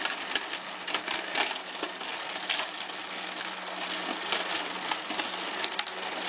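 Toy goldfish-scooping game with its small motor humming steadily. Plastic fish and a plastic scoop clatter over it in many quick light clicks as the fish are scooped out and dropped into plastic bowls.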